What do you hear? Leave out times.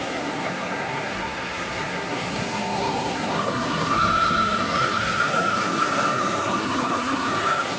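Steady rush of water, as of surf or falling water.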